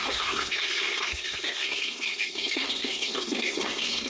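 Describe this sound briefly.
A whole onion dropped into very hot cottonseed oil in a cast-iron kazan, setting off loud sizzling and crackling the instant it lands.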